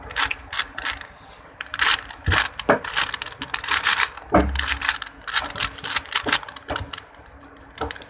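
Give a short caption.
A 4x4 Rubik's cube being turned by hand.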